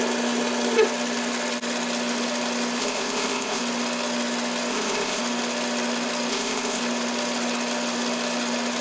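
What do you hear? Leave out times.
Metal lathe running with a steady motor hum while it turns a half-inch aluminium rod.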